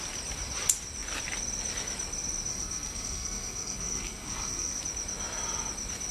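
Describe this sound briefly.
Night insects, crickets, chirring steadily in a high, fast-pulsing tone, with dry leaf litter rustling as hands search through it and a few sharp clicks.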